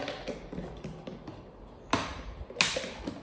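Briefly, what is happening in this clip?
A handful of sharp clicks and knocks at uneven intervals, with light creaking, from a plastic milk bottle, a formula tin and a woven basket being handled.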